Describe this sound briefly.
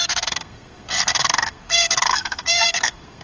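Sandhill cranes giving rolling, rattling bugle calls.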